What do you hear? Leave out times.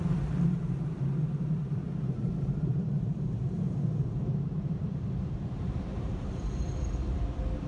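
Automatic tunnel car wash heard from inside the car: a loud, steady rush of water and machinery.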